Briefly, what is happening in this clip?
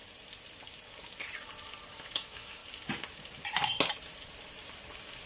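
Ground pork sisig sizzling steadily in a frying pan, with a few sharp clicks and knocks scattered through.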